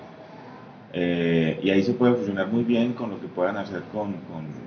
Cl., Armenia, Quindío, Colombia - Una tarde en la IU EAM
docentes hablando de proyecto integrador, relacionado con el café